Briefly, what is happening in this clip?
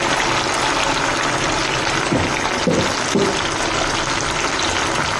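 Marinated chicken pieces sizzling as they are dropped into hot oil in a kadai.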